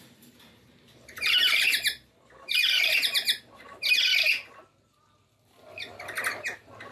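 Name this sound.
lory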